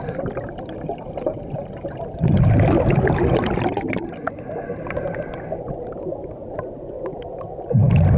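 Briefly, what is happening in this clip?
Scuba diver breathing through a regulator underwater.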